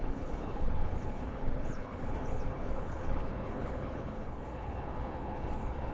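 Street-food market ambience: a steady hum and rumble, with many short, high chirps from small birds. The overall noise eases off about halfway through.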